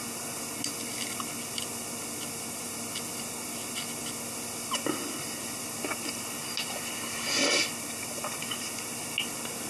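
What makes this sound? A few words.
tool handling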